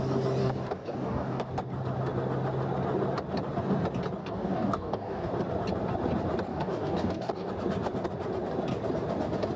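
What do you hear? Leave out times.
A 15-inch gauge miniature train hauled by two vintage steam locomotives, running along the line with wheels clicking over the rail joints. A steady tone runs under the running noise.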